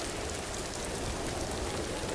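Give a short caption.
Waterfall: a steady rush of falling water with a fine splashing patter over it, swelling and easing slightly.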